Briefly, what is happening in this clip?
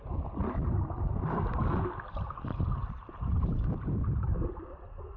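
Dogs barking and splashing in a swimming pool.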